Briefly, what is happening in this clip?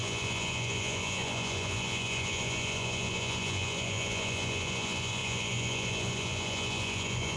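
Motorcycles circling inside a steel-mesh globe of death, their engines running hard in a continuous drone.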